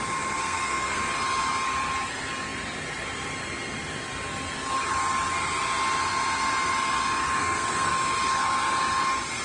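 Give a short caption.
A few light clicks and taps.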